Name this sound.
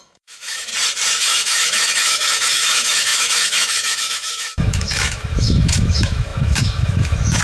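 tile saw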